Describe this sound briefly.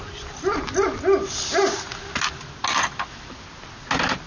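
A dog giving short, rapid whines or yips in two runs of three or four, with a few sharp knocks in between.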